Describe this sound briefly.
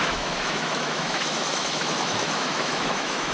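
Steady wind and water noise.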